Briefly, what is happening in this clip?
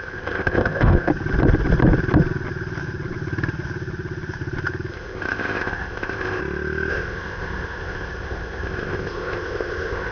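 Dirt bike engine running at a fairly steady speed.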